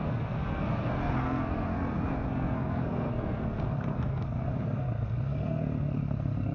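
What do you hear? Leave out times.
KTM SMC R supermoto's single-cylinder engine running under way, heard from on the bike, its pitch wandering with the throttle.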